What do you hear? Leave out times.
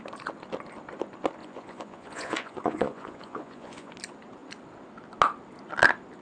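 Slate pencils bitten and chewed: dense runs of sharp, gritty crunches from the teeth, coming in bursts with short lulls between.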